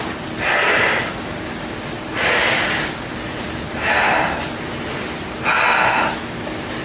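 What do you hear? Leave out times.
A woman's breathing.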